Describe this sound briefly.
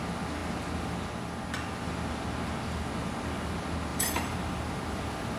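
Teaware clinking.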